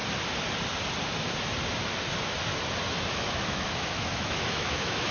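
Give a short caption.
Steady rush of whitewater rapids and falls on a river.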